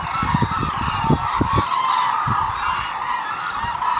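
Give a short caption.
Flock of hooded cranes calling, a continuous chorus of many overlapping bugling, honking calls.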